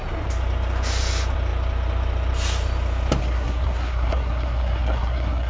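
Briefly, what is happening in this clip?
Volvo refuse truck's engine running with a steady low rumble as it rolls up and stops.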